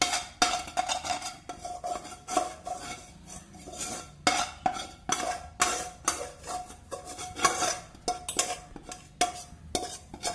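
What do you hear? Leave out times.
Perforated steel spatula scraping and knocking scrambled egg out of a metal pan onto a stainless steel plate: rapid, repeated metal-on-metal scrapes and taps, with a ringing note from the metal between the strokes.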